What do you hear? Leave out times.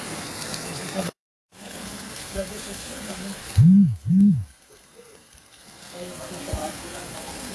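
Steady hiss of heavy rain and running floodwater, with faint voices in the background and two brief dropouts.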